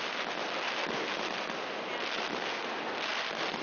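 Pyrotechnics going off: a dense, continuous crackle of firecrackers and fireworks, rapid pops that swell and ease without a break.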